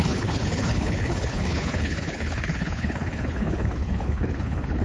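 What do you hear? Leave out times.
Black Hawk military helicopter running on the ground, its rotor and turbine making a steady, even noise with a low hum underneath.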